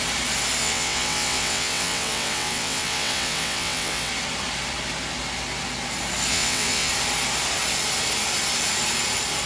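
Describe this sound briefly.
Sawmill band saw running and cutting lengthwise through a timber beam: a steady hiss of sawing over the machine's hum.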